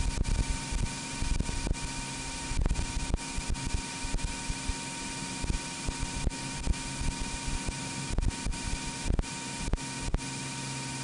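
Cirrus SR22's six-cylinder piston engine and propeller at full takeoff power during the takeoff roll, heard from inside the cockpit as a loud steady drone with a high whine, broken by frequent crackles and thumps.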